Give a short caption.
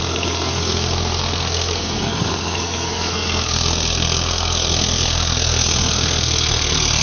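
Eicher 551 tractor's three-cylinder diesel engine running steadily under load while it drives a rotary tiller through dry soil.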